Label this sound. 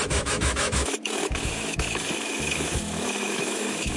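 sanding block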